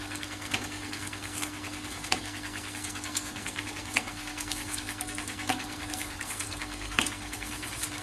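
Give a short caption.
Small water pump in an aeroponic propagator bucket running with a steady hum while its rotating spray head hisses water against the inside of the lid.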